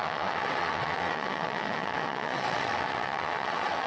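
Loud, steady rushing noise from a video's soundtrack played through a hall's loudspeakers, cutting in suddenly and cutting off just as it ends.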